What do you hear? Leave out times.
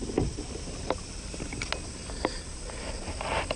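Scattered knocks and clatter of a landing net and fishing gear against a small fishing boat while a bass is netted.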